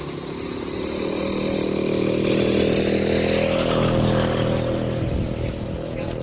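A motor vehicle driving past on the road: its engine grows louder to a peak about halfway through, then fades, its pitch dropping as it goes by.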